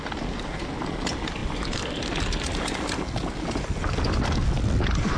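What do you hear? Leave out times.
Orange 324 downhill mountain bike running down a rough trail: tyres on dirt and rock, with the chain and bike rattling in many sharp clicks. Wind buffets the microphone, growing louder as speed builds.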